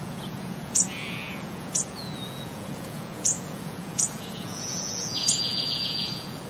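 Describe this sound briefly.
Birdsong ambience recording.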